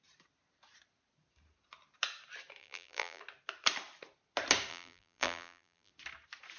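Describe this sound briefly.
Paper rustling and sliding as sheets of cardstock and scrap paper are handled and cleared from a table, mixed with light clicks and knocks of stamps and an ink pad being set down.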